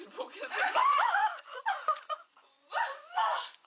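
A woman laughing while she talks, giggling through her words.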